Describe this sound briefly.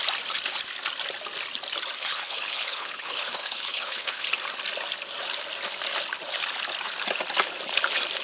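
Water from a garden hose running steadily into a plastic gold pan as hands wash and stir muddy ore in it over a sluice box, a continuous trickle and splash with small clicks mixed in.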